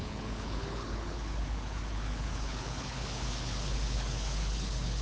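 Rainy street ambience: a steady hiss of rain with a low rumble underneath, swelling about three and a half to four and a half seconds in and easing near the end.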